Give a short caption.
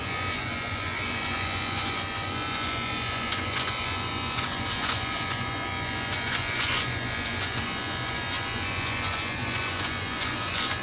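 Braun MGK3220 all-in-one trimmer running with its nose-trimmer head: a steady electric buzz with scattered short crackles as it works inside the nostrils.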